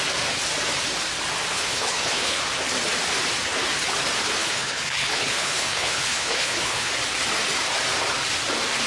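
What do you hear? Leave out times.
Water splashing and churning from a swimmer's strokes in a pool, growing closer, over a steady low hum.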